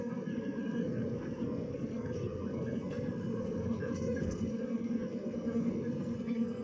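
Snack-making machinery running in a factory: a steady, dense mechanical rumble with faint steady hums above it, unchanging throughout.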